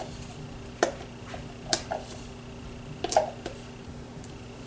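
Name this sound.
stir stick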